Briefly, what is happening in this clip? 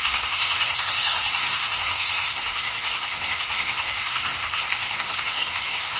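Rice threshing machine running steadily, its single-cylinder diesel engine driving the threshing drum while rice straw is fed in and threshed grain pours out.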